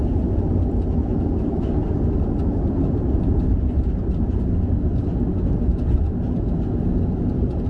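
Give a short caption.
Cabin noise of a Bombardier Dash 8 Q400 turboprop airliner taxiing after landing: a steady low drone from the engines and the ground roll.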